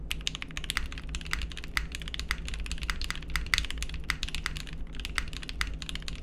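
Fast, steady typing on a custom gasket-mounted mechanical keyboard with lubed and filmed Gateron CJ linear switches, GMK keycaps and an aluminum plate, a dense patter of keystrokes with one short pause just after the start.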